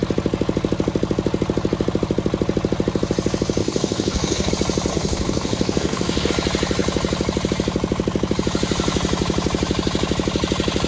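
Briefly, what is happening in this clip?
The engine driving a large circular sawmill blade runs steadily with a fast, even pulsing.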